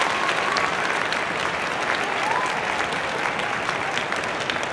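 Crowd applauding steadily, many hands clapping at once.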